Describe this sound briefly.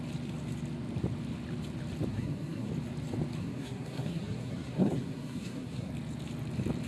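Steady low rumble of wind buffeting the microphone, with a constant low hum underneath.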